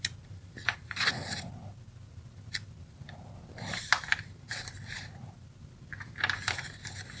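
Glossy catalog pages rustling and crinkling as they are turned by hand, in several soft separate flips with a longer rustle near the end.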